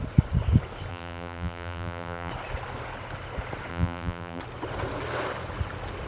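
Water sloshing and splashing around an elephant swimming in a shallow river, over the steady sound of the flowing water, with a burst of splashing about five and a half seconds in. Low thumps of wind on the microphone and faint high chirps repeat throughout.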